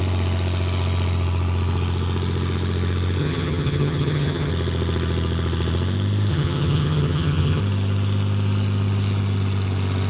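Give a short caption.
A John Deere 4640 tractor's turbocharged six-cylinder diesel is pulling a sledge under full load, with a loud, steady engine note.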